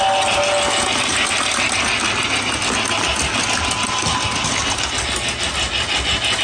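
Lionel Ready-to-Play Hogwarts Express battery toy train running on plastic track: a small motor whirring with a rapid clatter of lightweight plastic wheels on the rails. The tail of its whistle sound stops about a second in.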